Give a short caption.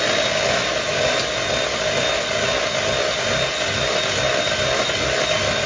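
Handheld electric mixer running steadily, its beaters creaming a thick cream cheese, sugar and egg mixture in a metal bowl.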